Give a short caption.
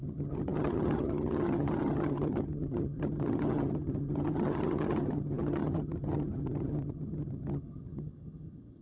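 Motorcycle riding at speed: heavy wind buffeting on the microphone over the engine and road noise.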